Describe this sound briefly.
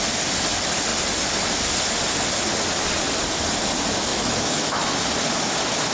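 WashTec SoftCare 2 Pro rollover car wash running: water jets spraying and rotating wash brushes sweeping over a car, a steady rushing hiss.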